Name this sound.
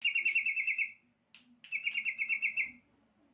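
bulbul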